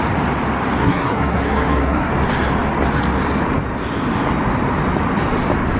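Steady rumble and hiss of distant road traffic.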